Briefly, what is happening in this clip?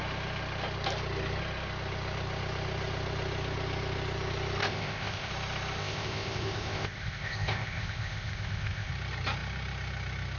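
John Deere 4044M compact tractor's diesel engine running steadily.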